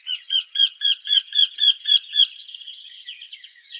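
A songbird calling a quick run of about nine repeated chirping notes, a little under four a second, followed by fainter, more scattered birdsong.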